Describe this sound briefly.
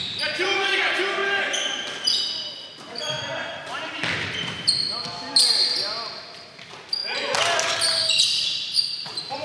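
Basketball game in a large gym: the ball bouncing on the hardwood floor, short sharp impacts and squeaks, and players' voices calling out, all echoing in the hall.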